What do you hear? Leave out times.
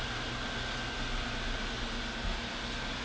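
Steady low mechanical hum, like an air conditioner or fan running, with a faint thin high whine over it.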